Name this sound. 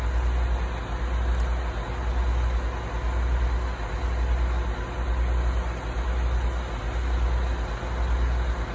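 diesel engine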